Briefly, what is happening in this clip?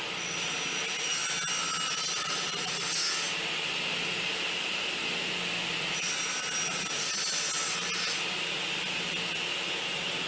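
Circular saw mounted under a saw table running steadily.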